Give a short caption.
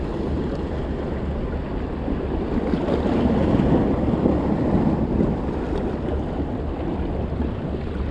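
Sea waves washing against a rocky shore, with wind on the microphone.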